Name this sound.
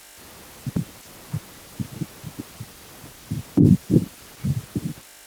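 whiteboard eraser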